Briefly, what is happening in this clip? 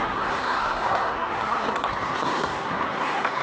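Ice hockey play heard on the ice: skate blades scraping the ice steadily, with many small clicks of sticks and puck, and indistinct players' voices.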